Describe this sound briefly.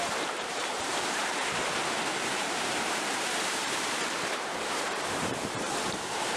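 Sea surf breaking and washing up in the shallows, a steady loud rush of churning water.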